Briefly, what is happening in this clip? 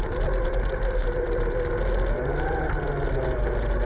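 Brushless electric motor of a Redcat Volcano RC truck whining as the truck tows a loaded wheeled cart by a rope, its pitch rising and falling with the throttle, over a steady low rumble of wheels on pavement.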